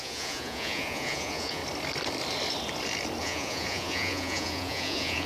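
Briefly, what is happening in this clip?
A K'NEX swing ride's electric motor and plastic gears running, with scattered sharp clicks.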